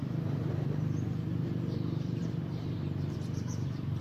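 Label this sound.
birds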